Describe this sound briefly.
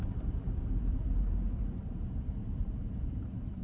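Car driving, heard from inside the cabin.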